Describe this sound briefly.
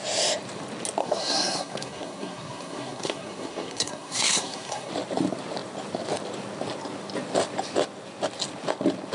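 Close-miked eating by hand: chewing and crunching of cassava fried rice (nasi goreng tiwul), with many short crisp clicks and fingers scraping the stainless steel bowl.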